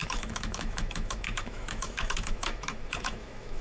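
Computer keyboard typing: a quick, uneven run of key clicks that thins out a little after three seconds in.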